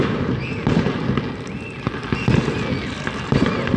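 Aerial fireworks bursting in a series of sharp bangs, roughly one a second, the loudest just at the start.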